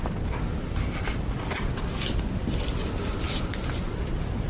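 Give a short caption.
Folded origami paper rustling and crinkling faintly as hands handle and press the paper pieces together.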